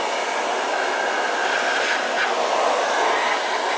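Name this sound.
hair dryer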